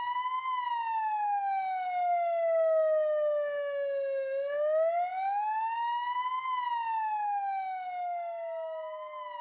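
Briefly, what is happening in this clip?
Police car siren in wail mode.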